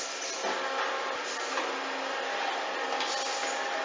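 Large metal lathe starting up, its four-jaw chuck spinning up with a steady motor whir and hum from about half a second in, with two short hissing bursts.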